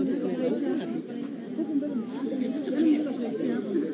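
Several people talking at once, an indistinct murmur of overlapping conversation.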